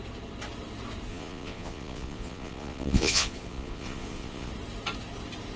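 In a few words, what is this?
clicks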